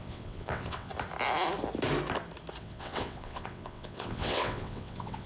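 Paper wrapping on a box being handled and torn open by hand: irregular rustling, rubbing and ripping strokes, about half a dozen of them.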